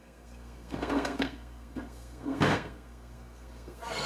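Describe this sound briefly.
Metal parts of an old electric motor handled on a workbench during disassembly: a few separate clunks and scrapes over a steady low hum.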